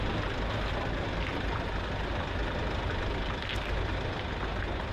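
Heavy-haulage truck diesel engines running steadily with a low rumble as the multi-axle transformer convoy moves slowly.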